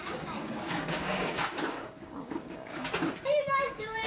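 Indistinct, overlapping voices with a scatter of short clicks and rustles, and a brief spoken word about three and a half seconds in.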